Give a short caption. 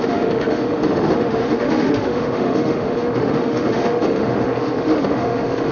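Benchtop drill press starting up and running steadily with a constant motor hum as its bit bores through stacked plywood pieces.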